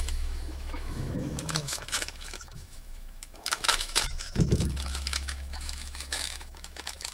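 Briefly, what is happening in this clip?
Foil wrapper of a trading-card pack crinkling and tearing as it is ripped open by hand, faint and intermittent.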